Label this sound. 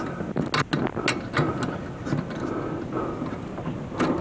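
ratchet wrench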